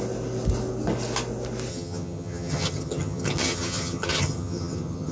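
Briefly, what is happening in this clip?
Scattered light knocks and clatters from handling things in a kitchen.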